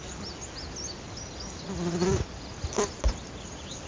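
A brief low buzz about two seconds in, then two sharp knocks, over faint high chirping.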